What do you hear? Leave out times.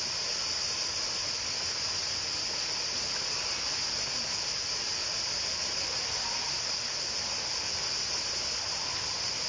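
Flowing water running steadily in a constant hiss.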